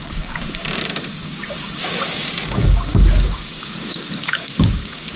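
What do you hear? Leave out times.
Canoe being paddled: light splashing and dripping of water around the paddle, with scattered small clicks and a few low knocks against the hull.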